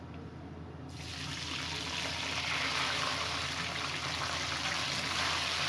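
Water and sugar going into a wok of hot oil: about a second in, a sudden loud sizzle starts as the water hits the oil, then carries on steadily as it boils up.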